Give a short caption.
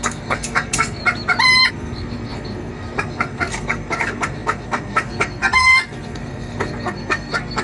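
Kikiriki bantam chickens cackling: three runs of quick clucks, each ending in a short, loud, high squawk.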